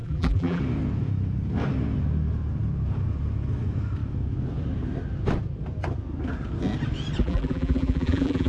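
Dirt bike engine running at idle, with a few sharp clicks and knocks over it; near the end the engine note rises a little.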